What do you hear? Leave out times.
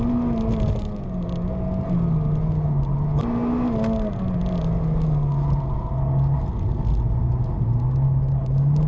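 Honda Civic Type R engine heard from inside the cabin under hard track driving.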